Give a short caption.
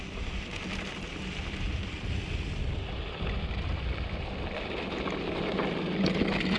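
A 2014 Giant Trance 3 mountain bike rolling along a dirt trail.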